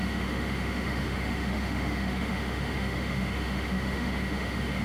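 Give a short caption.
Steady room noise: a constant hiss with a low hum and a thin high whine.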